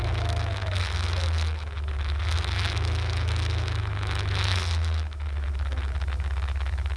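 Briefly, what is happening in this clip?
Arctic Cat ATV engine running while riding a rough, muddy trail, its pitch rising and falling with the throttle, over a heavy low rumble and a rushing hiss.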